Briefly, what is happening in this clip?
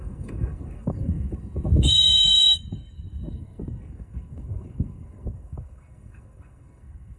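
Dog-training whistle blown in short, shrill blasts to signal a retriever running a land blind.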